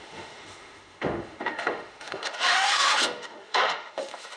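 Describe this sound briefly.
Sheet-metal bender folding a thin 0.032-inch aluminium sheet over a bar.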